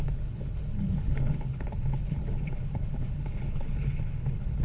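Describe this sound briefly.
Toyota Land Cruiser 80 Series engine and drivetrain running as the truck is driven off road: a steady low drone that rises and falls slightly in level.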